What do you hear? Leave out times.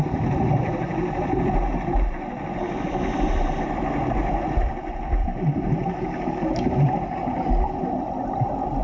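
Underwater sound as heard through a camera housing: a scuba diver breathing through a regulator.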